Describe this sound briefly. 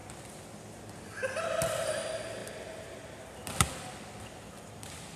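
A volleyball bouncing and being struck on the wooden floor of a large sports hall.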